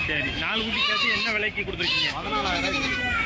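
Goats bleating amid people talking, with a few sharp, high calls in the second half.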